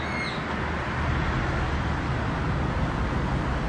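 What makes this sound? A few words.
vehicle engine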